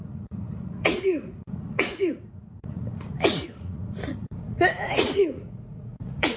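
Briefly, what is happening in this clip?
A woman in a sneezing fit.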